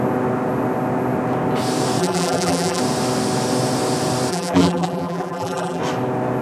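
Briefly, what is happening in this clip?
Steel bar clamps being set and tightened on a glue-up: scattered metal clicks and scrapes.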